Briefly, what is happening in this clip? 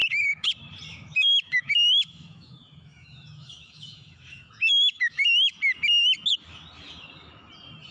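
Oriental magpie-robin singing.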